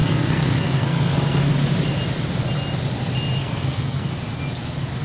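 Road traffic: a motor vehicle's engine and tyres on a wet road, a loud steady rumble and hiss that slowly fades. A few faint short high tones sound over it, one brighter about four seconds in.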